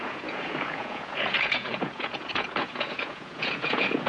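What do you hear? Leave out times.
Small hard objects clinking and rattling as personal belongings are picked up and handled on a desk.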